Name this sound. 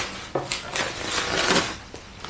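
plastic wrap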